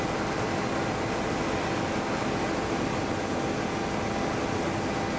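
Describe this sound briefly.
Helicopter in flight heard from inside the cabin: a loud, steady drone of engine and rotor, with a few steady whining tones in it.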